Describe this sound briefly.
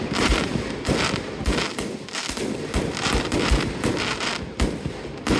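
Fireworks display.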